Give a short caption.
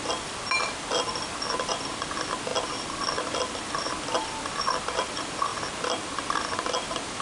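Metal spoon stirring liquid in a glass dish, clinking and scraping against the glass in a run of light, irregular ticks, with a few sharper clinks.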